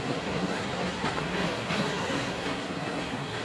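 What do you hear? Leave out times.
Freight train cars rolling past on the rail line, a steady rumble of wheels on rail with clicks from wheels passing over rail joints.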